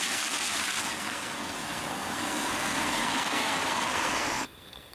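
A car driving along the road: a steady rush of tyre and engine noise that swells toward the end and cuts off suddenly about four seconds in.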